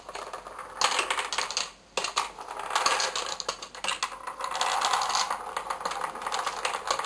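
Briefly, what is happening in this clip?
Balls of a wooden rolling ball clock tipping off its tracks and rolling down the wooden zigzag ramps into the return tray: a rapid, continuous clatter of clicks and rattles.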